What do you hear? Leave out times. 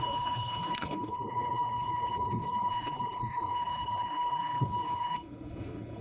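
Collision warning of a Scania truck's Advanced Emergency Braking system.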